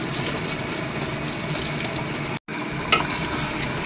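Chicken curry sizzling steadily in oil in an aluminium pot, with a wooden spoon stirring it and knocking against the pot a few times about three seconds in. The sound breaks off for a moment just past halfway.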